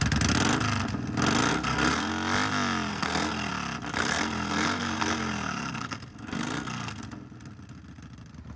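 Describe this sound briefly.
Yamaha Bolt's 942 cc air-cooled V-twin running through a Vance & Hines Slasher full exhaust system.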